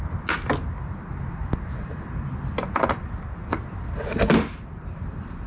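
Hands clicking and knocking on the clear plastic top cover of a Ryobi lawn mower: a few scattered sharp clicks, then one louder thump a little past two-thirds in.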